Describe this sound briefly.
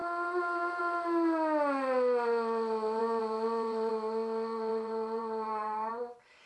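A flugelhorn mouthpiece buzzed on its own with the lips: one long held buzz that rises slightly.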